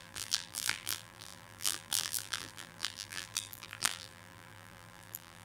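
Tarot cards being shuffled and handled: a run of irregular quick card flicks and slaps for about four seconds, then they stop.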